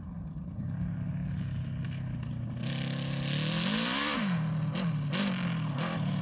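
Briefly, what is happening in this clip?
Home-built quad bike's Yamaha YZF1000R Thunderace inline-four engine revving up and dropping back again and again through the gears as it rides across dirt.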